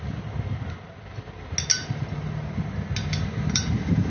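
Steel combination spanner clinking against the bolt heads on a motorcycle engine's cylinder head as the bolts are tightened: a few sharp metallic clicks, one about two seconds in and a quick cluster a little past three seconds, over a low steady hum.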